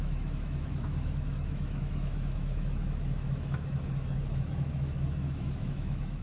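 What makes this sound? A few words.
car engine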